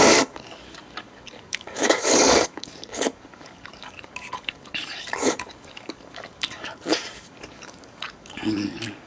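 A person loudly slurping wide Chinese glass noodles coated in curry, with one big slurp at the start and another about one and a half seconds in, then chewing with small wet smacks and clicks.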